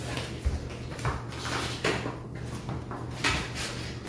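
Paper slips rustling as they are handled and picked out of a cup on a table, with a few light knocks and a dull thump about a second in.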